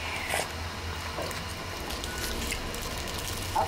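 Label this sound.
paper wrapper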